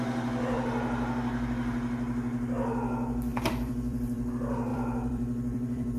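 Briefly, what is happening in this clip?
TV audio playing through a small speaker fed by an optical-to-RCA digital-to-analog converter.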